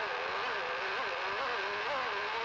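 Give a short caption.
Nitro glow-fuel engine of an RC boat idling steadily with the boat out of the water, just after a pull start.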